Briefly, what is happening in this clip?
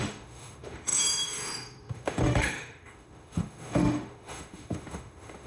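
A cardboard shipping box and its packaging being handled: irregular rustles, scrapes and knocks.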